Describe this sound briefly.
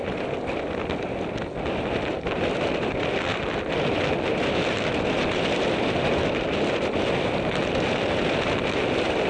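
Wind rushing over the camera microphone of a bicycle on a fast downhill run, mixed with the steady rolling noise of the tyres on the road, and scattered clicks and knocks as the bike jolts over the rough surface.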